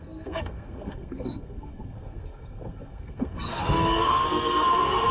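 Low hiss with a few light knocks. About three and a half seconds in, a small electric motor starts with a brief rising whine, then runs steadily.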